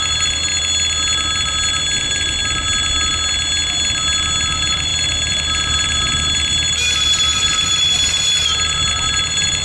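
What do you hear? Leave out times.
Russian level-crossing electric warning bell ringing continuously over a steady low rumble.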